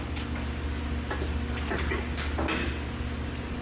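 A steel electrical control box and its fittings being handled, giving a string of light clicks and knocks, most of them bunched in the middle, over a steady low hum.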